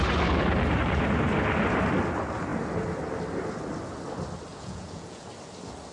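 The rumbling tail of a deep, thunder-like boom that hits just before, pitchless noise fading steadily away.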